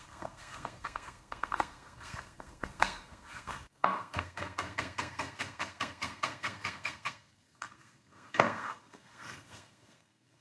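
Butternut squash being sliced on a handheld mandoline, a run of uneven strokes. Then a chef's knife chopping squash slices on a cutting board in a fast, even rhythm of about eight strokes a second, followed by a single thump.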